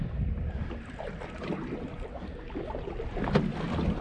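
Water lapping and splashing against the hull of a small drifting fishing boat, with wind and a sharper knock about three and a half seconds in.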